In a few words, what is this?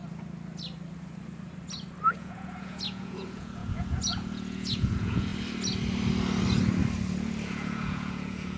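bird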